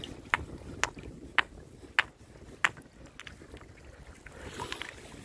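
About five sharp clicks of stones knocking together as a hand works among pebbles in shallow lake water, over a low steady rumble.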